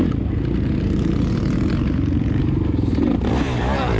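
Dirt bike engine running steadily as the bike is ridden on a motocross track. Near the end a swooping sound with gliding pitch comes in over it.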